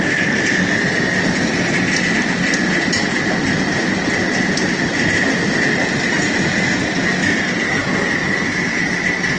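Steady rain falling on the rooftops, with single drops ticking now and then close by. A steady high-pitched whine runs underneath throughout.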